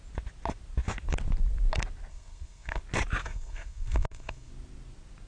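Hand-tool handling sounds from a socket and ratchet being worked onto an engine's oil pressure sensor: a dozen or so sharp clicks, knocks and scrapes of metal against metal, cutting off suddenly a little after four seconds in.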